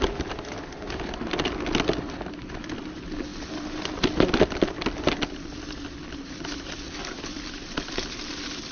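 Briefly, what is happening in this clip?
Bafang mid-drive e-bike motor whining steadily, its pitch drifting up and down, under the crackle and splatter of tyres through wet mud and frequent knocks and rattles from the bike over rough ground.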